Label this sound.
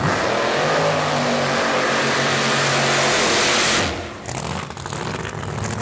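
race car engine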